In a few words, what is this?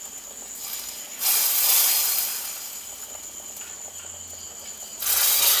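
sizzling oil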